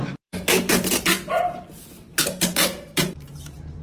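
A hummed beat cuts off, then come several short, sharp rips of packing tape being pulled off the roll, in quick clusters.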